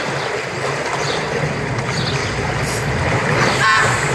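Steady splashing and lapping of pool water around a swimming dolphin, with a constant outdoor hiss. About four seconds in, a short, loud, high-pitched call cuts through it.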